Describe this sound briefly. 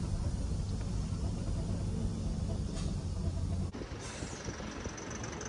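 Truck engine running with a low road rumble while driving.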